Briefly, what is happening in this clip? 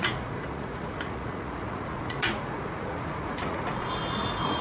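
Light clicks and taps as a holly pen with gunmetal hardware is handled and set down on a glass tabletop.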